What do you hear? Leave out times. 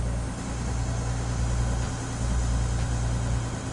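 A Tayana 55 sailboat's inboard diesel engine running steadily under way, a low even hum.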